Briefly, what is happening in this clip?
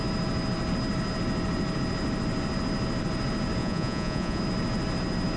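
Helicopter in flight: steady, loud rotor and engine noise that does not change, with a constant high whine over it.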